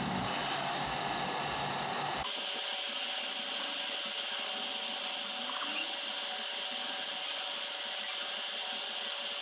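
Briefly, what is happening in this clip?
Hot-air rework station blowing a steady hiss onto a laptop motherboard to desolder a surface-mount switching MOSFET.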